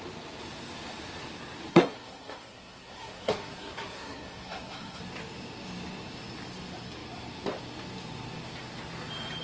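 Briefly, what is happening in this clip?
A building fire, heard from a distance, with sharp pops and cracks several times over a steady background noise and a low hum.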